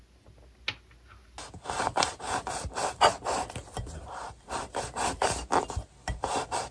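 A thawed frozen bagel being worked apart by hand, its crust rubbing and rasping in a run of quick, uneven strokes that start about one and a half seconds in and stop near the end.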